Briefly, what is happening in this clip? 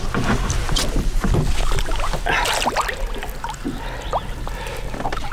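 Lake water splashing and sloshing against the side of a boat as a muskie is released by hand, with scattered knocks and clicks.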